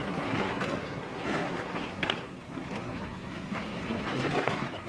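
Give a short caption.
Seawater sloshing and splashing right at a camera held at the water's surface, with irregular louder splashes from a swimming Newfoundland dog and a man in a wetsuit. A faint steady low hum runs underneath.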